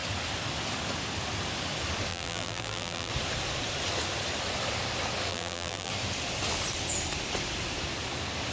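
Steady rushing of a rocky river's rapids, an even hiss of water.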